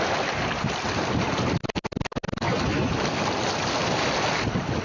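Wind rushing on the microphone at the water's edge, a steady noisy hiss with waves. About two seconds in the sound breaks into a rapid stutter of dropouts for under a second, and near the end it changes abruptly to a thinner, filtered sound.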